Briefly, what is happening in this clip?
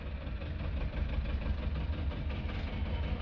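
The two-cylinder air-cooled diesel of a T-25 Vladimirets tractor running under way, heard from the driver's seat.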